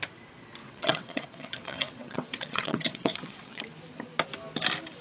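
Small plastic toy dishes and play-food pieces clicking and clattering as they are handled, picked up and set down, in quick irregular knocks.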